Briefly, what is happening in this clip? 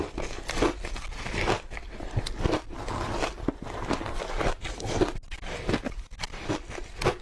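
Biting and chewing of frozen ice, a dense run of crunches and crackles.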